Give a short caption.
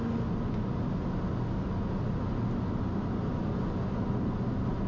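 Mini John Cooper Works GP (R53) supercharged 1.6-litre four-cylinder engine pulling hard at high speed, its pitch rising slowly over a steady wash of wind and tyre noise.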